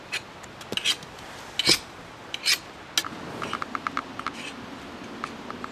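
Knife blades scraping against each other in several short, sharp strokes. From about halfway through, these give way to a run of faint, quick ticks over a low hum.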